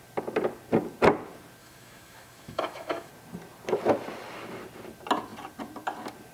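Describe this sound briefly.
Irregular clicks, knocks and short rubbing sounds as the door handle's toothed rack mechanism is worked by hand and reset one tooth over to fix the latch timing.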